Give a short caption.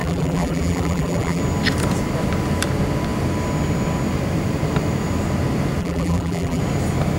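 Cabin noise of an Airbus A380 on the ground before take-off, its Rolls-Royce Trent 900 engines at low power: a steady low rumble with a faint steady whine.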